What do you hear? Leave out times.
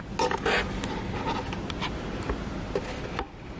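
Handling noise from a Canon EOS M50 mirrorless camera: scattered sharp clicks and short scrapes as its flip-out screen is swung round and the body is turned in the hands.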